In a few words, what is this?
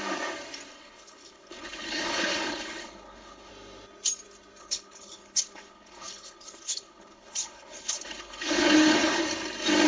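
clicks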